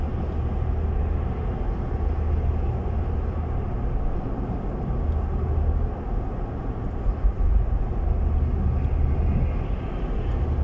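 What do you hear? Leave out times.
A car driving, heard from inside the cabin: a steady low engine and road rumble.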